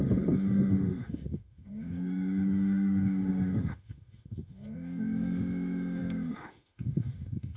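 Cattle mooing: three long, drawn-out calls, the first ending about half a second in, followed by a few short knocks near the end.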